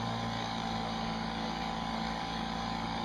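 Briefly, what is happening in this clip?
Small outboard motor on a canoe running steadily under way, with the wash of water along the hull.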